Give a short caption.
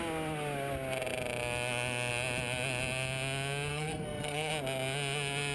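Single-cylinder IAME 125 two-stroke kart engine heard from on board at racing speed. It revs up slowly and steadily along the straights.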